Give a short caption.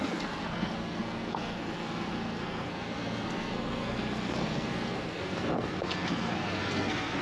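2022 Ford Bronco Badlands crawling along a rough dirt trail, its engine holding a steady low hum over tyre and trail noise.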